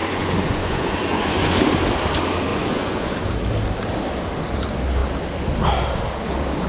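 Wind buffeting the microphone in uneven low rumbles over the steady wash of sea waves.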